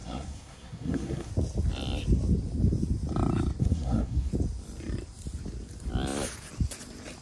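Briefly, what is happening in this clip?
American bison grunting.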